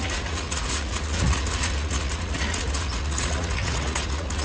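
Wire shopping cart being pushed along a store floor, its wheels and basket giving off irregular light clicks and rattles, over a steady low hum.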